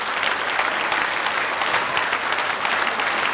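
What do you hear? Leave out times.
Audience applauding: a steady wash of many people clapping.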